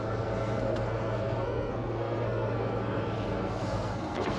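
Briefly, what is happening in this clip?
Semi truck's diesel engine running steadily at low revs, heard from inside the cab, with a few faint clicks.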